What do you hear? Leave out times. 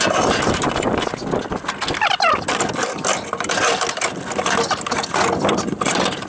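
Irregular metallic clinks, knocks and scrapes as a cast-iron manifold is worked into place on an inline-six engine and its bolts and washers are started by hand.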